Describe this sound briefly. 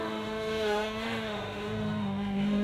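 Mazda Miata's four-cylinder engine run at high revs as the car is driven hard through snow. The pitch holds high, rising and falling slowly.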